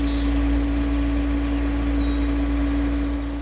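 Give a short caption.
Mini excavator's diesel engine running steadily.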